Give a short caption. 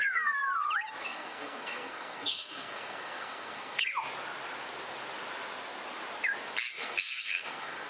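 Congo African grey parrots giving several separate whistled calls.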